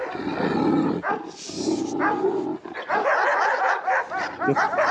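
Several dogs barking at once in a dense, overlapping chorus, heaviest in the second half: village dogs confronting a leashed Kangal.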